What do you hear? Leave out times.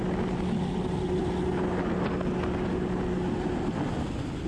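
Personal watercraft (Yamaha WaveRunner) engine running at a steady high pitch while under way, over wind buffeting the microphone and water rushing past.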